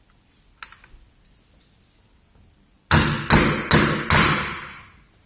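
Four sharp metallic knocks about 0.4 s apart, each ringing briefly: a wheel balancer's quick-release hub nut being struck by hand on its threaded shaft to clamp the wheel tight.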